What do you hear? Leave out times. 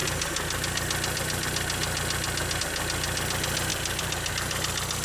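1956 Standard 8's four-cylinder overhead-valve engine idling with a rapid, even tapping from the top end. The tappets have just been re-set, and the owner is 95% sure the tap comes from the rocker gear rather than the timing chain, which he puts down to a worn rocker shaft.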